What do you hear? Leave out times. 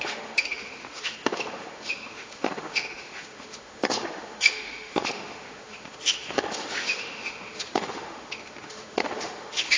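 A tennis rally on a hard court.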